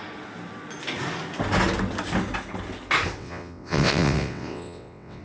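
Lift doors being worked: a knock, then rattling, then a loud bang about three and a half seconds in as a door slams shut. A low hum sets in partway through.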